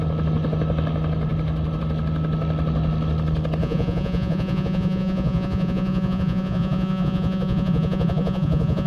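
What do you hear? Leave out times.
A 1967 Bell 47 helicopter's piston engine and main rotor running with a steady low hum, heard first from inside the open bubble cockpit.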